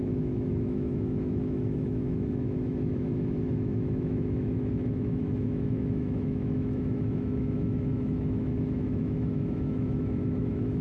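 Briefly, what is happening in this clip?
Inside the cabin of an Airbus A330 climbing after takeoff: a steady drone of its jet engines with a low rumble and a constant deep hum.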